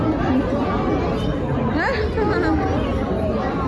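Indistinct chatter of voices with no clear words, and one brief, high, rising cry about halfway through.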